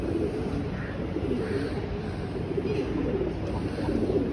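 Domestic racing pigeons cooing, many low coos overlapping in a steady chorus.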